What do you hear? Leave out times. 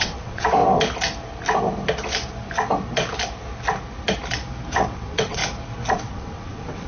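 Sharp, irregular metallic clicks and ticks as a hydraulic press pushes the outer sleeve of a Jacobs ball-bearing Super Chuck back onto its body.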